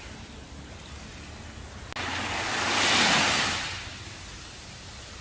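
Gentle surf on a sandy beach: a steady wash of small waves, broken by an abrupt cut a little over one and a half seconds in, after which one wave swells, peaks about a second later and fades as it washes up the shore.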